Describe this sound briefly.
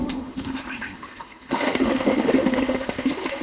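Water rushing and gurgling in two surges.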